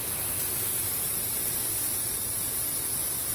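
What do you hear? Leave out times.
A steady, even hiss with no distinct knocks or tones.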